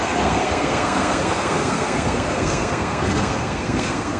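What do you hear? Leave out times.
Hong Kong double-decker electric tram running on street rails, heard from the upper deck.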